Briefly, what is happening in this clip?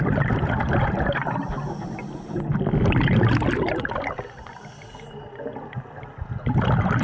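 Scuba diver breathing through a regulator underwater.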